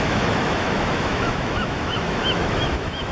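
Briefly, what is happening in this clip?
Surf breaking and washing over the rocks below a sea cliff, a steady rush of water with wind on the microphone.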